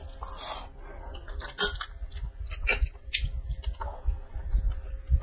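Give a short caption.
Close-miked mouth sounds of a person eating rice and chicken curry by hand.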